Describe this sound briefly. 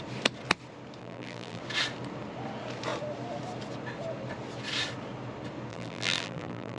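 A palm rolling a cotton-ball-and-wood-ash roll back and forth on a rough wooden board, hand skin rubbing on the wood.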